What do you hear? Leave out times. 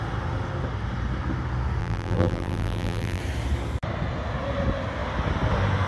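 A string of sports cars accelerating hard, one after another, including a Nissan GT-R and a winged BMW M2, with their engine notes rising through the revs and falling away as they pass. The sound changes abruptly between passes.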